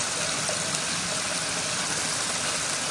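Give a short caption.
Forest stream running with a steady rushing and trickling of water.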